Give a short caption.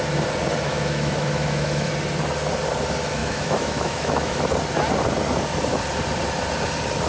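Motorised outrigger boat (bangka) underway: its engine drones steadily under a rush of water and wind on the microphone.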